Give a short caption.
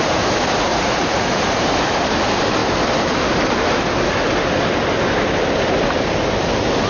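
Fountain jets of water falling and splashing into a shallow pool: a steady rushing hiss that keeps on without a break.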